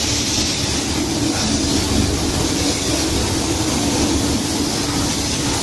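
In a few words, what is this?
spray gun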